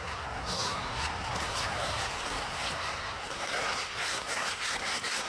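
Water trickling and splashing as a piece of a tank hatch is washed down with a sponge and bucket water, with a run of short scrubbing strokes in the last two seconds.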